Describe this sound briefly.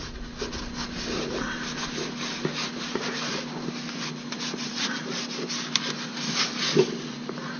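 Towel rubbing and wiping on an aluminum coolant pipe under a car, drying off leaking coolant, with scattered small knocks and clicks of handling.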